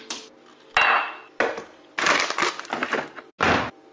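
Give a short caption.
Kitchen tea-making sounds: the lid of a stainless-steel electric kettle clicks open.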